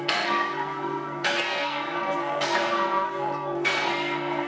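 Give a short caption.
Large church bells of St Mark's Campanile pealing at close range from inside the belfry, loud.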